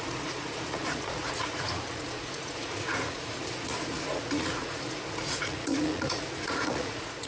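Spatula tapping and scraping in a wok of sauce: a scatter of small clicks, the loudest few about six to seven seconds in, over a low steady hum.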